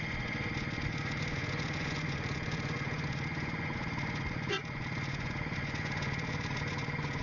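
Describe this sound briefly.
Royal Enfield motorcycle engine running steadily under way, with road and wind noise.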